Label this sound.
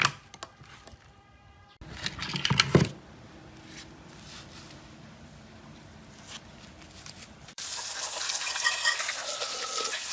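hand tools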